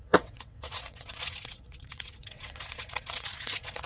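A single sharp knock about a third of a second in, then the crinkling of a small clear plastic bag of loose gold glitter being handled and turned in the fingers.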